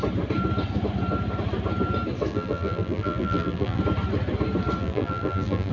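Excavator diesel engine running steadily, with its warning alarm beeping at one pitch about three times every two seconds while the machine moves.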